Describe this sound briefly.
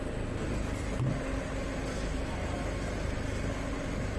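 Steady low hum of a running machine.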